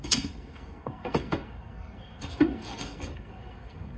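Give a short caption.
Irregular metallic clicks and taps of hand tools and small engine parts being handled on a metal workbench, with a few sharper knocks, over a low steady hum.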